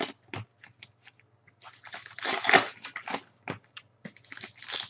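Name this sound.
foil wrapper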